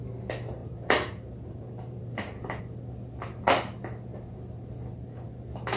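Hands smoothing paste-soaked paper mâché strips onto a balloon: scattered light clicks and taps, the two sharpest about a second and about three and a half seconds in, and a quick run of them near the end, over a low steady hum.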